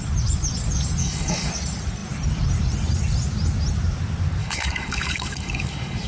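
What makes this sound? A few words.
wind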